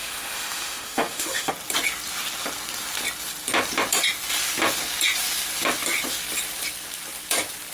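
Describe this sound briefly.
Eggs frying in a hot pan: steady sizzling with frequent sharp crackles and pops.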